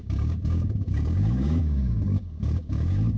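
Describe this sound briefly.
Turbocharged VW Gol G4 1.6 engine running, its speed rising and falling repeatedly. The engine is on its first tune after a new fuel line and SPA .48 turbo kit were fitted.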